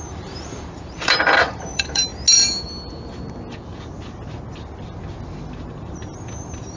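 Metal clinks and rattles of a wrench working the small hydraulic cap off an engine oil drain-line fitting: a quick cluster about one and a half seconds in, then a sharper clink that rings briefly. Birds chirp faintly.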